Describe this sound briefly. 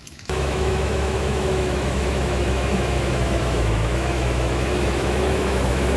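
Bobcat T650 compact track loader's diesel engine working under load as it pushes wet dirt with its bucket.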